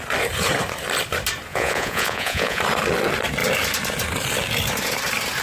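Ice hockey skates scraping and carving on rink ice, with a string of sharp clacks from hockey sticks tapping the puck and the ice during stickhandling.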